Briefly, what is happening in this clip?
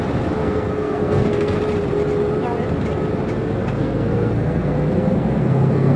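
Inside a moving New Flyer XN60 articulated natural-gas bus: steady engine and drivetrain drone with road rumble. Faint whining tones slide up and down in pitch as the bus changes speed.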